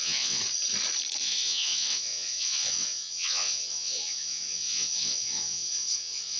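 Water sloshing and dripping with scattered small splashes, over a steady high-pitched insect drone.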